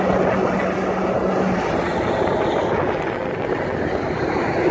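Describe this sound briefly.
High-pressure drain jetter running steadily, a constant engine and pump hum under the hiss and rush of water jetting through a concrete box culvert and pouring out the far end.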